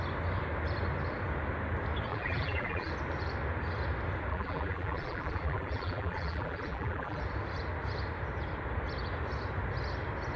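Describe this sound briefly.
Steady low outdoor rumble under many small wet clicks of cats chewing soft food, with a few short high chirps.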